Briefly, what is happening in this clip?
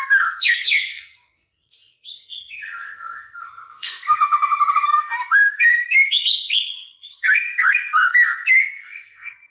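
White-rumped shama singing a run of loud phrases, each a fast rattling trill that slides downward in pitch, with short pauses between them.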